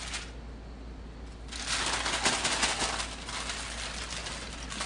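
Aluminium foil crinkling and crackling as it is handled and folded up around a baking sheet. It stops briefly about half a second in, then starts again a second later and keeps going.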